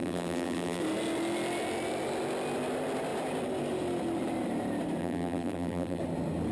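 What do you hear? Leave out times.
Modified race car's engine heard from inside the cockpit, running continuously while lapping under caution.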